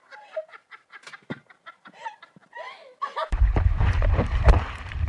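Short, quiet pitched calls. About three and a half seconds in, a sudden switch to loud water splashing and wind rumbling on a camera mounted on a surfboard riding a breaking wave.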